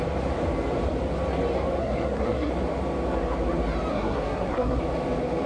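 Bakker Polyp fairground ride running at speed: a loud, steady mechanical rumble from its drive and swinging gondolas.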